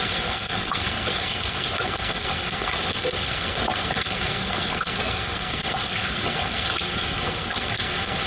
Rain water run-off dropping into a collection trough (plastic tub). Black-eyed bulbul calls. Zoom Q3HD in audio only mode. Internal mics.
Randburg, South Africa